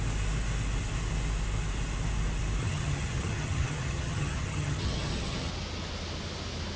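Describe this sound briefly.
Tractor and combine engines running steadily, heard from inside the tractor cab.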